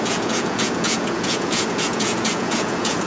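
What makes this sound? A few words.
spray bottle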